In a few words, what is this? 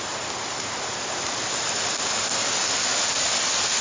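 creek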